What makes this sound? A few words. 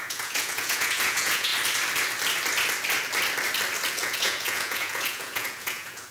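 audience applause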